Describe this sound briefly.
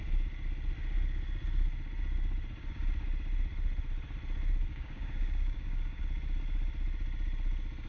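Kawasaki KLX dirt bike's single-cylinder four-stroke engine running at low, uneven trail throttle.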